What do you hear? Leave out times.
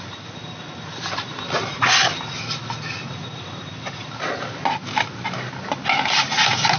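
Handling noises from a plastic pistol-grip RC transmitter being lifted out of its foam packaging insert and turned over in the hands. Irregular rubbing and scraping come with short clicks and knocks.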